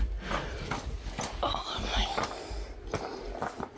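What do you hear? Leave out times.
A German Shepherd fetching an item close by, with a woman's quiet murmured coaxing.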